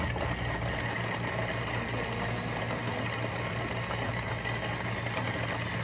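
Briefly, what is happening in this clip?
Steady low mechanical hum with a faint high whine, unchanging throughout.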